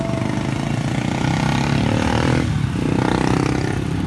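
A small motorcycle engine revving close by in slow traffic. It rises in pitch until it drops off about two-thirds of the way in, then picks up again.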